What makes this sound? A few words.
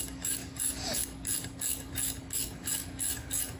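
ratchet wrench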